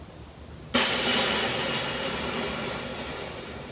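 A person's long, slow exhale through the mouth as part of a deliberate deep breath. It comes suddenly about a second in, after a short held pause, and fades gradually over the next few seconds.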